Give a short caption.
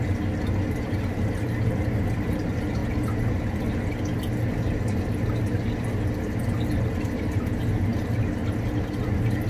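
Aquarium filter running: a steady trickle and drip of water over a low, even hum.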